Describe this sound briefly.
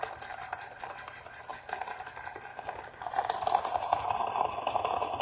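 Wilesco D3 toy live steam engine running at speed.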